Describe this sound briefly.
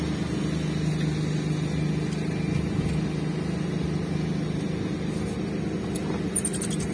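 Car driving at a steady speed, heard from inside the cabin: a steady low engine and road drone that swells slightly now and then.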